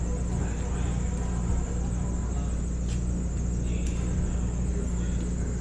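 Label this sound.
trading cards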